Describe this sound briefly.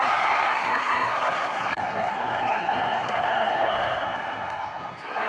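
Game sound from a basketball court: a ball bouncing on the hardwood, sneakers squeaking, and players' and spectators' voices.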